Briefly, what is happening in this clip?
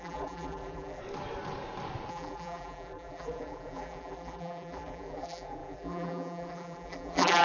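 Racquetball rally: the hollow rubber ball is struck by the racquets and cracks off the court walls.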